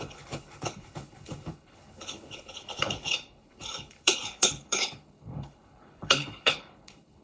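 Table knife sawing through a crisp, pan-grilled aburaage (deep-fried tofu pouch) on a plate, in several bursts of short rasping strokes, with the knife and fork scraping on the plate.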